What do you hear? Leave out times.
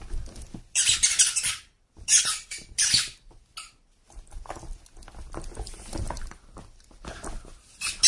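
A squeaky dog toy squeaking over and over as a fox terrier chews it.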